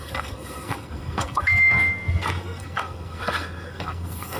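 Footsteps crunching on a dirt trail scattered with dry leaves, about two steps a second. About one and a half seconds in comes a short clear whistle-like note that rises and then holds steady for under a second; it is the loudest sound in the stretch.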